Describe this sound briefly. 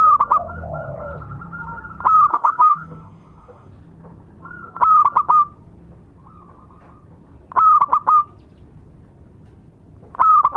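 Zebra dove (perkutut) calling.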